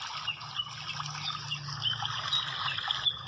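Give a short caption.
Birds chirping.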